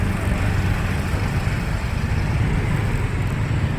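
Motor scooter engine running steadily at low speed, with road noise.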